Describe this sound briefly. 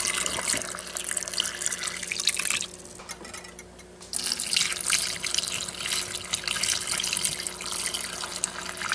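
Pickle brine poured in a stream from a glass measuring jug through a plastic canning funnel into a glass jar packed with cucumber slices, splashing as the jar fills. Two pours.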